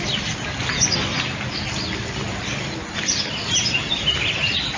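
Several small birds chirping, short high calls scattered throughout and overlapping, over a faint steady low background hum.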